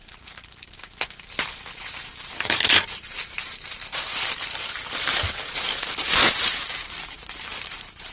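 Shipping packaging crinkling and rustling as packages are rummaged through, with several sharp louder crackles, the loudest about six and a half seconds in.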